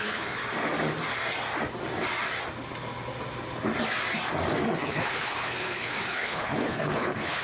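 Vacuum cleaner running, its hose nozzle drawn over a long-haired cat's fur: a steady hiss of suction whose tone brightens and dulls several times as the nozzle moves.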